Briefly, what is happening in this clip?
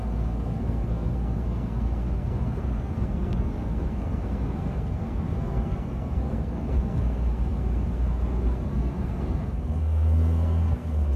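1976 Land Rover Series 3's 2.25-litre petrol four-cylinder engine running through a newly fitted exhaust while driving.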